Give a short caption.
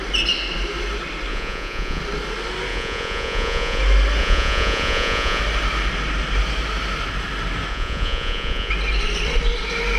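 Electric go-kart motor whining, its pitch rising and falling as the kart speeds up along the straights and slows for the corners, over a steady low rumble. A few brief high squeaks cut in now and then.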